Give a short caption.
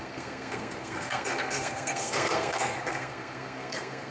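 Steel bicycle steering tube and headset parts clinking and knocking as they are handled and fitted.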